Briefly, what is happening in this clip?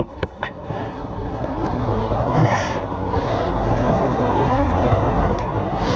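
Yamaha Factor 150's single-cylinder four-stroke engine running at low speed, mixed with wind rush on a helmet camera.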